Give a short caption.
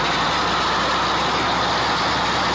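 Massey Ferguson MF 260 tractor's turbocharged diesel engine running steadily under load while it pushes a wheat reaper through the crop.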